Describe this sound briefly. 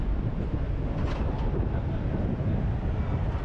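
Steady loud rumble of a busy restaurant kitchen line, with a few sharp clinks of metal utensils on pans and trays.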